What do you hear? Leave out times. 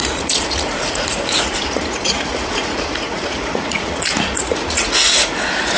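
Close-miked chewing and eating sounds from a mouthful of instant noodles and quail eggs, coming in clusters of short wet bursts with pauses between.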